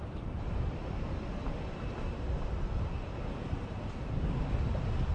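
Steady wind rumbling on the microphone over open sea, with waves sloshing against the hull, an even low rush with no distinct strokes.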